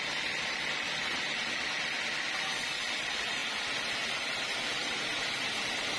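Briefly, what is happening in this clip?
Homemade band sawmill sawing a mahogany log lengthwise into a board: the blade and machine run with a steady, even high-pitched whine and hiss.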